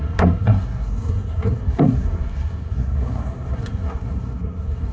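A Kia Soul's hood being popped and raised: a few short clunks and clicks from the hood latch and hood, the sharpest and loudest about two seconds in.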